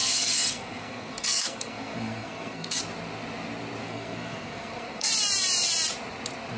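High-frequency arc starter of a GENERAL MMA/TIG welding inverter firing, the tungsten throwing a buzzing, hissing spark to the workpiece in two bursts of about a second each, at the start and about four and a half seconds in, with a few short clicks between. The spark shows that the repaired spark-gap points ('platina') in the TIG circuit are working again.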